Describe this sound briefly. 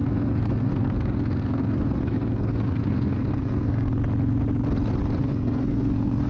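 Cruiser motorcycle engine running steadily while riding along at speed, heard from the rider's seat, with no marked revving.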